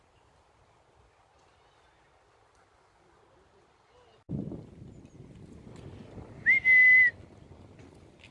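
A loud, single-pitched whistle about six and a half seconds in, a quick blip then a held note of about half a second, given to call the dogs. From about four and a half seconds in, wind rumbles on the microphone.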